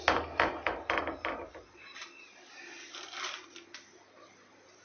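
A rapid series of about eight sharp knocks, roughly four a second, over the first two seconds, then a few fainter clicks.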